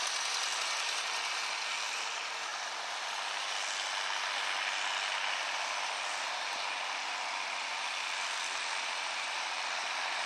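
Oliver Super 99 tractor's 3-71 Detroit two-stroke diesel running hard and steady while pulling the sled.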